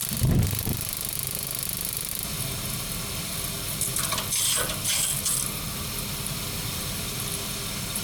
Poznan, Jezyce district, at the office, bathroom - water heater rumble
big water heater at the office, rumble in the water and gas pipes, zoom h4n